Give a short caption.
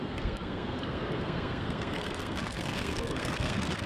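Continuous rushing roar of a dense ash cloud billowing past, with heavy wind buffeting on the microphone.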